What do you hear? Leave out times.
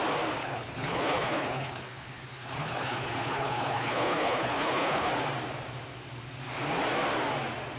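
A car engine idling with a steady low note.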